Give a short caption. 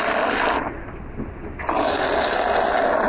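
Streams of goat milk squirting from hand-milking into a bucket of frothy milk, a hissing spatter. It comes in three runs of rapid squirts, each broken off by a short pause.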